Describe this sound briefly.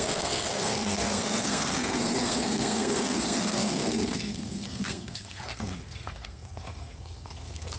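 Garden hose stream spraying onto a slotted plastic pool filter part and the concrete around it, a steady splashing rush of water.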